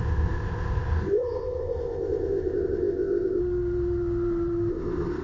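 A man's long, loud howl, a held 'woooo', over the steady rumble of a motorcycle and wind. It swoops up in pitch about a second in, then sinks slowly and holds.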